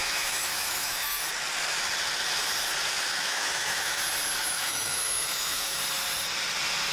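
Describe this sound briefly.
Electric angle grinder with an abrasive disc grinding the face of a steel axe head: a steady hiss over a constant motor whine.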